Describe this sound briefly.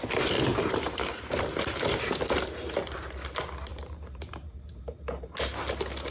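Clear plastic blister packaging crinkling and rustling in irregular bursts as hands pull it and the doll stands out of a cardboard toy box.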